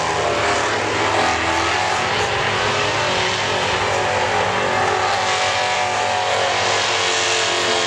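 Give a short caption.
A burnout car's engine revving hard at high rpm while the rear tyres spin and smoke. The engine note dips and climbs again several times, over a steady haze of wheelspin noise.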